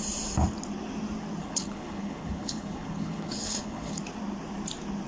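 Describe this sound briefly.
Close-miked wet mouth sounds from eating: scattered small squishy smacks and clicks over a steady low hum.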